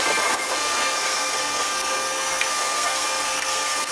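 A steady mechanical whir with a strong hiss and several fixed whining tones, holding level throughout, like a running shop power tool or air-driven machine.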